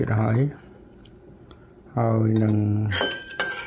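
A metal spoon clinks and scrapes against a porcelain bowl in the last second, each strike leaving a brief thin ring. A voice talks before it.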